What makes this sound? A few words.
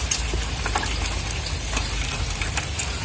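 pouring water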